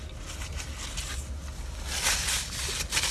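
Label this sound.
rustling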